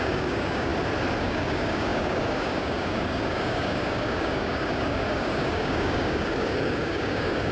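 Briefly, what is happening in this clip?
Victoria Falls pouring into its gorge: a loud, steady rush of falling water that does not change.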